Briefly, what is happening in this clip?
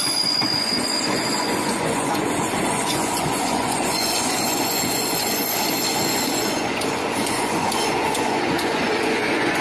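Diesel commuter multiple unit approaching and passing close by.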